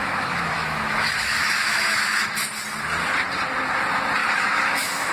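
Stuck truck's engine running under load while its rear wheels spin in loose gravel and fresh tar, a rushing noise that swells a few times.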